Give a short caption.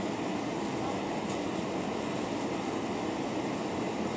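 Steady jet cabin noise inside an Airbus A320 with IAE V2527 engines: an even rush of engine and airflow noise that holds a constant level.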